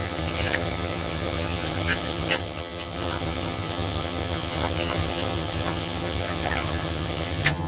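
Metal serving spoon scooping thick egusi soup and stew from aluminium pots: a soft wet squish with scattered sharp clinks and scrapes of the spoon against the pot rims. Near the end a steady low rumble comes in.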